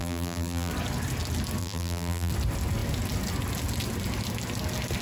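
Heavy rain falling on an asphalt parking lot: a steady hiss peppered with countless small drop ticks. A low rumble runs underneath and swells briefly about halfway through.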